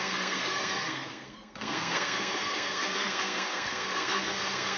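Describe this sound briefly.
Countertop blender motor running at full speed, grinding rice with water to a fine paste.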